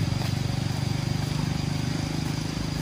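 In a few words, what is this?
chicken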